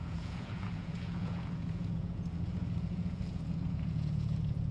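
A steady low mechanical hum, like a motor running, with a hiss of air over it, growing slightly louder.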